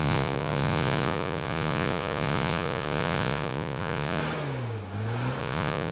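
Toyota Land Cruiser 70-series engine revving up and down repeatedly under load as it spins its wheels climbing a steep, muddy slope, struggling for traction.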